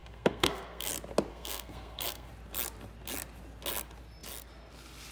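Socket ratchet being worked back and forth to run in a plastic side-cover bolt, a short rasp of pawl clicks on each back-stroke, about two strokes a second, after a few sharp clicks as the socket goes on.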